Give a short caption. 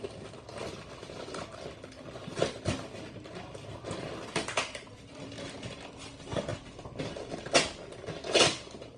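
Clear plastic toy packaging crinkling and rustling as it is handled and pulled open, with scattered small clicks.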